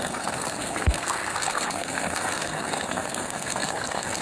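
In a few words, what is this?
mortar and pestle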